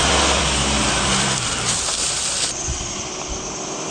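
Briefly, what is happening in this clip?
Four-wheel-drive ute's engine running as it drives through sand and a shallow creek crossing.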